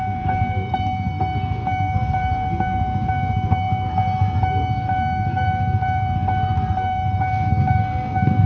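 Railway level-crossing warning bell ringing a fast, steady ding, about two strikes a second, over the low rumble of idling motorcycles waiting at the crossing.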